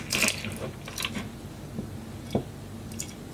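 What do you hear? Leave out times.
Kitchen knife cutting and gutting small sandfish (hatahata) on a plastic cutting board. Scattered wet squishes and light knife taps.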